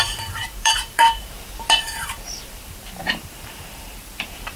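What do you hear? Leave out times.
Metal spoon knocking and scraping against a stainless steel saucepan while mashed potato is scooped out.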